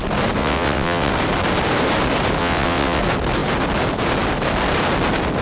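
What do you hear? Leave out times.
Steady wind buffeting the microphone at the window of a moving train, over the train's running rumble.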